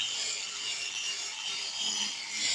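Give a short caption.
Small handheld power sander running with a sanding disc on a wet plastic headlight lens: wet sanding. The whine is steady, with its pitch wavering up and down.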